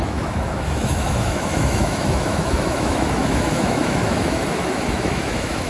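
Wind buffeting the microphone over the steady wash of North Sea surf, rising and falling in gusts.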